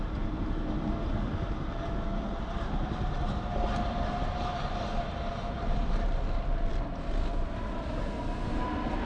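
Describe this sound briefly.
Electric train pulling away, its motors whining in several tones that rise steadily in pitch.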